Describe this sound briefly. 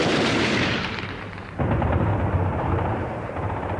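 A jeep-mounted heavy machine gun firing rapid automatic fire in three long runs.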